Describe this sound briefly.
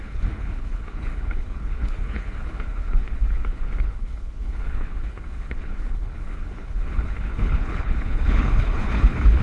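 Wind buffeting the microphone of a helmet-mounted action camera on a moving bicycle.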